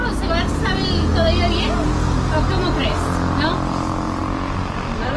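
Talking over the low, steady rumble of a motor vehicle's engine running close by.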